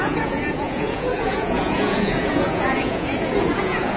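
Background chatter of many people talking at once, a steady babble of voices with no single voice standing out.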